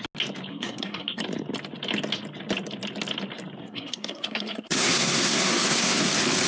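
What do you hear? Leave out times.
Rain.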